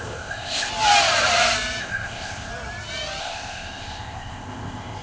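C220R2-SE racing quadcopter's motors and propellers whining in flight, the pitch rising and falling with the throttle. About a second in it makes a close, loud pass with a rush of propeller noise, and its pitch drops as it goes by.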